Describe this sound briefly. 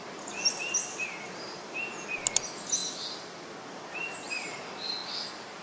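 Birds chirping in short, repeated calls over a steady outdoor hiss, with four sharp clicks standing out as the loudest sounds.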